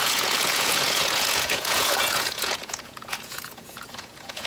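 Clear plastic bag crinkling as the dolls inside are handled and pulled out. The rustling is dense for about the first two and a half seconds, then dies down to a few small, quieter crinkles.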